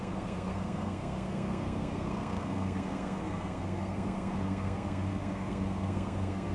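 Low, steady engine hum of a diesel train approaching a level crossing, slowly growing louder toward the end.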